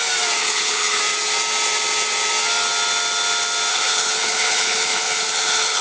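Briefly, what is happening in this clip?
Electric chainsaw with an Oregon PowerSharp chain, mounted in an Alaskan-style chainsaw mill, running and ripping lengthwise through a log with a steady high motor whine.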